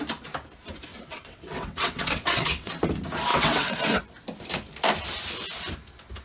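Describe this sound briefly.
Large cardboard box being opened by hand: flaps pulled apart, with cardboard rubbing and scraping in irregular bursts.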